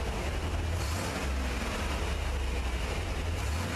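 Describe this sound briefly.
The 5.7-litre V8 of a 1994 Chevy G30 van running at a steady idle, heard from inside the van: a deep, even low rumble.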